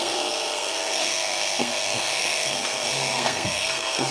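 Corded electric pet grooming clippers running steadily, shaving a cat's fur.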